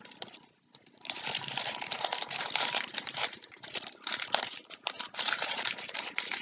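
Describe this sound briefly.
Plastic packaging crinkling and rustling as a mailer bag and face-mask sachets are handled and rummaged through close to the microphone.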